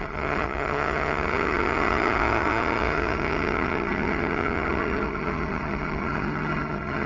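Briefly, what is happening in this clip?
Stock 2008 Triumph Daytona 675's three-cylinder engine ridden on track, its pitch climbing, stepping with gear changes and easing off again, over steady wind rush.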